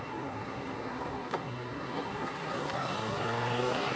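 Electric power-seat motor of a 2009 Mercedes-Benz S63 AMG running as the front seat is adjusted: a low steady hum that grows louder through the second half.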